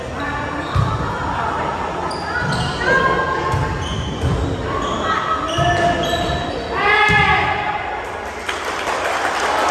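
Indoor volleyball rally in a gym: a series of thuds from the ball being struck and from players' feet, with sneakers squeaking on the hardwood floor. Players shout during the play, with one loud call about seven seconds in, and the hall echoes.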